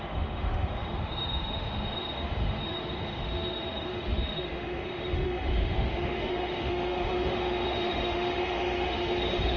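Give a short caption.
Twin jet engines of an Airbus A320 airliner running, a steady high whine over a lower hum, growing gradually louder as the aircraft rolls closer. Gusty rumble of wind on the microphone underneath.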